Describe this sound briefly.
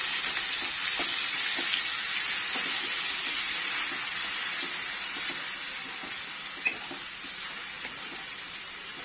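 Onion paste sizzling and frying in hot oil with cumin seeds in a nonstick kadai, stirred now and then with a wooden spatula.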